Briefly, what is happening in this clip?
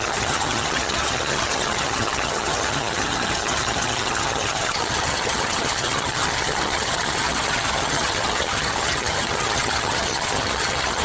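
Steady rushing of flowing river water: an even hiss with no distinct events.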